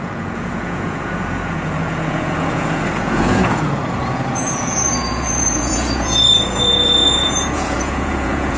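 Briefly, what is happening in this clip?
Front-loading garbage truck's diesel engine running as the truck moves up and lifts a dumpster over its cab.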